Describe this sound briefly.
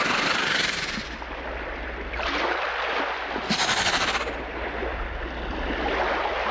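Water sloshing and splashing as toys are moved through it.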